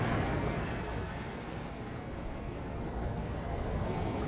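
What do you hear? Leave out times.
Sea surf washing onto a beach.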